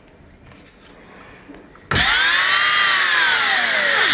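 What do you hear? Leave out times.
Clicks and scraping as parts are handled.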